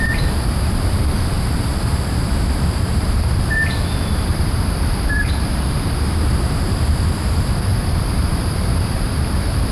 桃米巷, 桃米里, Taiwan - Birdsong
Birds call, The sound of water streams